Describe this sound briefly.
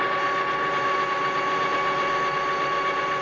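Metal lathe running at a steady speed: a geared headstock with a steady multi-tone whine, while a boring bar takes a light skim cut in an aluminium motorcycle hub.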